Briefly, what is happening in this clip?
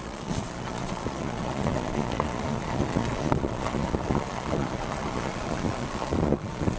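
A vehicle driving over a rough dirt track, heard from inside the cab: a steady rumble of engine and tyres with many small knocks and rattles from the bumps, and wind noise on the microphone.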